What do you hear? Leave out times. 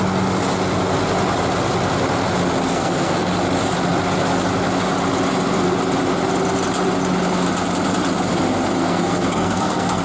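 Zetor tractor diesel engines working steadily under load together with a tractor-drawn forage harvester chopping maize for silage.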